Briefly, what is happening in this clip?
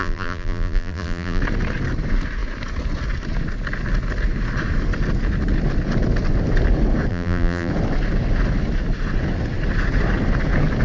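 Wind buffeting the microphone while an Upland Vanguard hardtail mountain bike descends a rocky trail at speed. Tyres crunch over rock and gravel, with scattered clicks and clatter from the bike.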